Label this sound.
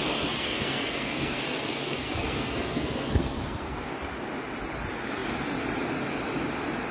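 ocean surf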